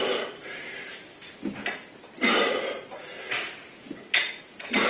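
A man breathing out hard and rhythmically while doing dumbbell thrusters, a forceful breath roughly every second as he drives each rep up.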